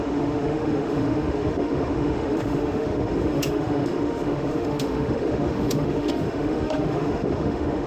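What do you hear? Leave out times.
Steady drone of the ship's machinery.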